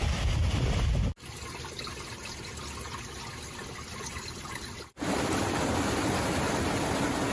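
Wind buffeting the microphone for about a second, then a cut to a much quieter stretch. From about five seconds in, a small mountain stream rushes steadily over rocks.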